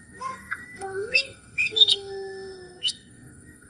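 Oriental magpie-robin (kacer) singing: a run of clear whistles and sharp upward-sweeping chirps, with one long, low, slowly falling whistle about two seconds in.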